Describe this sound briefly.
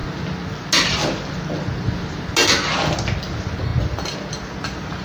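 Spatula stirring chunks of chicken through thick chilli sauce in a large metal wok, scraping and knocking against the pan. Four sharper knocks stand out among irregular smaller clinks.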